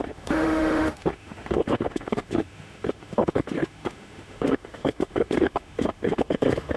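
Rapid, sped-up clatter of steel tools and parts being handled at a metal lathe: many quick clicks and knocks, with a short hiss about half a second in. A steady low hum comes in near the end.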